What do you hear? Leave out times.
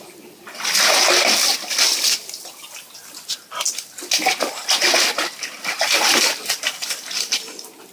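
Portuguese water dog splashing in a plastic kiddie pool: irregular bursts of sloshing and splashing water.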